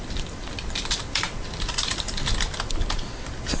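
Typing on a computer keyboard: a few faint, irregular keystroke clicks as a short line of text is entered in a text editor.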